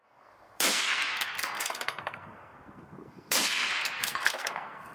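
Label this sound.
bang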